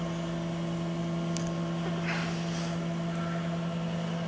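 Jones & Shipman 1305 universal cylindrical grinder running, a steady electric-motor hum with a fixed pitch, with a brief faint scrape of hand handling on the machine about two seconds in.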